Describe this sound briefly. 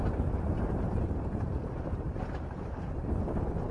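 Steady wind buffeting the camera microphone: a continuous low rumble, with a few faint ticks.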